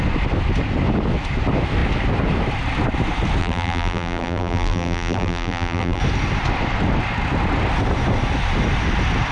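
Wind rushing over the microphone of a camera mounted on a racing bicycle at race speed: a steady, loud, low rumbling rush.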